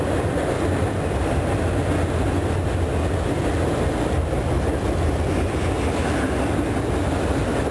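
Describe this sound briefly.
Double-stack container freight train rolling across a steel railway viaduct: the cars and wheels make a steady, loud rumble.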